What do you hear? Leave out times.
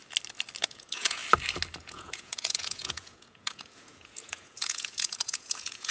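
Plastic packaging and a foil wrapper crinkling and tearing by hand as a small koban-shaped sweet is taken out and unwrapped.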